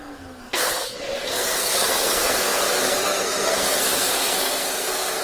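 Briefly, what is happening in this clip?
Foam cannon on an electric pressure washer spraying car-wash foam: a loud, steady hiss whose tone shifts up and down, with a steady low hum underneath.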